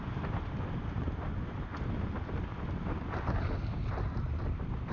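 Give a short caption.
Wind rushing over a moving camera's microphone at racing speed, a steady loud buffeting with many small clicks and rattles through it.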